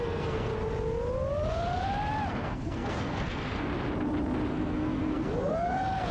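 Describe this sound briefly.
Seven-inch FPV quadcopter's four brushless motors (iFlight XING 2806.5, 1300 KV) with three-blade props, whining as heard from the onboard camera. The pitch follows the throttle.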